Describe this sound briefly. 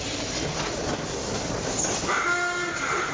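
Fairground ghost train car rumbling and rattling along its track.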